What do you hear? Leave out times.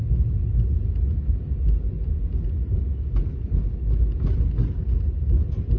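Moving train heard from inside the coach: a steady low rumble of wheels on the track, with scattered clicks and rattles.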